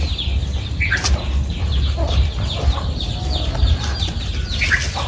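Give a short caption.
Chickens in a farmyard.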